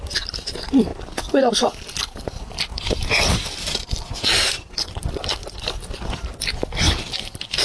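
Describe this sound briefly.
Close-miked eating of a whole roast chicken: meat being bitten, pulled off the bone and chewed, with many short wet mouth clicks throughout.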